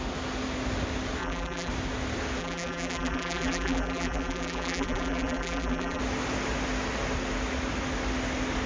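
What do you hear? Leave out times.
The Algoma Innovator's engine and machinery running steadily at full sea speed: a loud, constant drone with a steady low hum and a deep rumble underneath.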